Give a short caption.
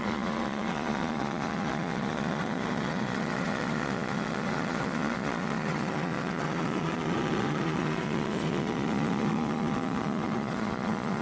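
John Deere 75D excavator's diesel engine idling steadily.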